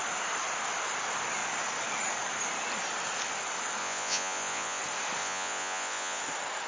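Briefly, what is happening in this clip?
Steady, high-pitched chorus of insects, unbroken and even throughout, with a few faint ticks.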